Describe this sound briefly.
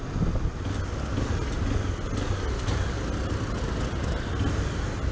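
Wind rushing over the camera microphone on a riding Honda XRE 300, with the single-cylinder engine running underneath in city traffic.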